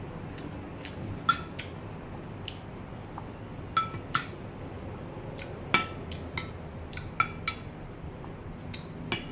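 Metal spoon clinking against a glass food container as food is scooped and stirred: about a dozen irregular clinks, some with a short ring.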